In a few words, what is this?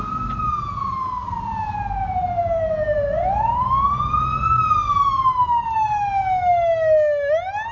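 fire engine siren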